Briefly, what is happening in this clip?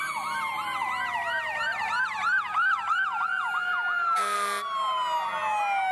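Several emergency vehicle sirens sounding at once: a steady high tone that slowly falls, with fast rising-and-falling yelps over it.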